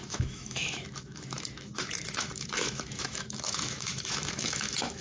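Clear plastic shrink wrap crinkling and tearing as it is peeled off a small cardboard blind box, in a run of irregular sharp crackles.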